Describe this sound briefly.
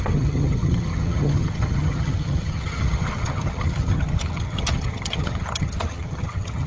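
Wind buffeting the microphone of a mountain bike rolling down a rocky dirt trail, with the low rumble of the tyres over the ground.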